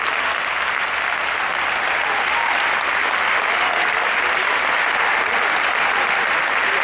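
Crowd applauding steadily: many hands clapping at once in a dense, even wash.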